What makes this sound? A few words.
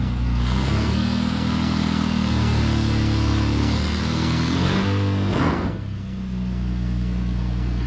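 car engine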